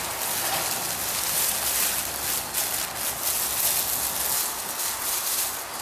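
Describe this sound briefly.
Plastic wrap and a disposable plastic glove crinkling and rustling in irregular crackles as hands press and shape small kimbap rolls.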